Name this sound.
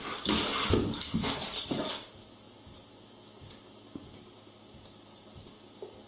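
dog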